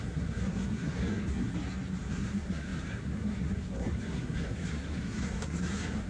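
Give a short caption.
A 2M62 diesel locomotive's two-stroke V12 diesel engine running steadily, a low, even rumble muffled by window glass.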